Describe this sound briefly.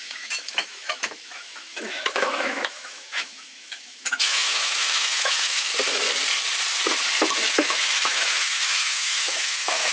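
Cooked rice frying in hot oil in a wok.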